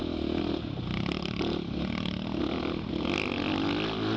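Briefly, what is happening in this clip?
Dirt bike engine revving hard and easing off again and again as the bike is ridden around a motocross track, heard close up from the rider's helmet. Scattered knocks and clatter from the bike over bumps.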